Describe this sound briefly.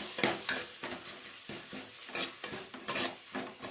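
Steel ladle stirring and scraping a thick sautéed tomato-and-onion mixture in an aluminium pot, a quick run of scrapes and clinks against the metal.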